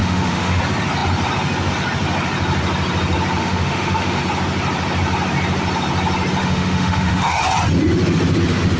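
Engine-driven oil palm loose-fruit thresher running steadily under test. The engine holds an even pitch, with a brief hiss about seven seconds in, after which the machine's note changes slightly.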